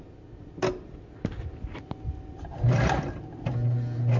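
Brother VX-1120 sewing machine running on its newly replaced drive belt: a couple of sharp clicks, then from about three seconds in the motor and needle mechanism whir in two short spurts with a steady low hum.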